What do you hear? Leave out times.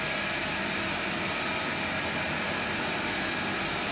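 Olive oil mill machinery running with a steady, loud mechanical drone and constant hum tones.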